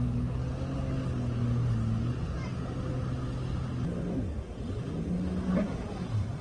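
Jet ski engines on the water: a steady engine drone for the first four seconds, then the revs swing up and down repeatedly as a jet ski throttles through hard turns.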